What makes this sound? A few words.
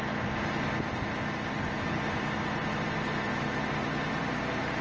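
diesel engine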